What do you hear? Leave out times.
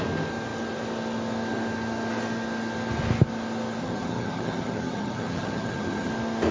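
A commercial dish machine's drain plug (overflow tube) being lifted out of the stainless steel wash tank and set back.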